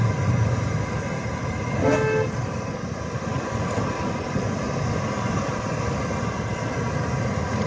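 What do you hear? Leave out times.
Street traffic: vehicle engines running and passing.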